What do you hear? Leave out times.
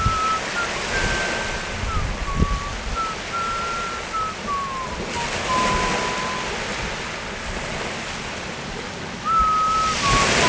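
Rough sea washing onto a rocky, pebbly shore.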